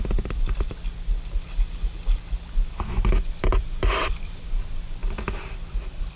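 Air bubbling up from an aeration (oxygen) hose into a fish pen, a low rumbling gurgle of water. A quick run of knocks and clatters comes about halfway through.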